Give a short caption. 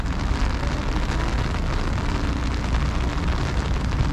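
Heavy freezing rain falling in a dense, steady patter of drops, with a low rumble underneath.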